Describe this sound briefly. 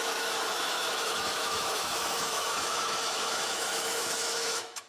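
Belt sander grinding the edge of a bent sheet-metal panel: a loud, rough grinding rasp over the machine's steady motor hum.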